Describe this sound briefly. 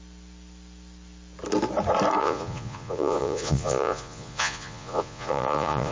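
Low steady electrical hum through the sound system.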